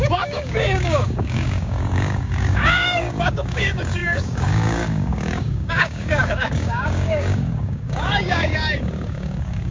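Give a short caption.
Steady engine and road rumble of a vehicle climbing a rutted dirt trail, heard from its open back, with a dirt bike's engine running close behind. Voices call out now and then over it.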